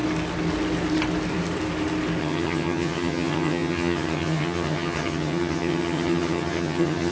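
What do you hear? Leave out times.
Milkfish in tomato and black-bean sauce simmering and sizzling in a frying pan, a steady hiss with a low hum underneath and a spatula clicking against the pan now and then.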